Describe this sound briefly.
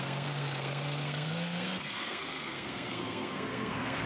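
Limited Pro Stock pulling tractor's turbocharged diesel engine at full throttle on a pull.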